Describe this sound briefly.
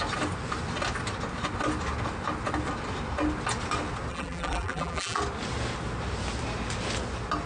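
Hand-tool work on a car's rear suspension.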